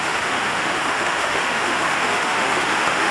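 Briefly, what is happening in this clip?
Large audience applauding: dense, steady clapping with no break.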